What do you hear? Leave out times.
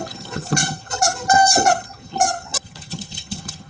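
Dachshund puppy chewing a squeaky toy: a quick run of high squeaks.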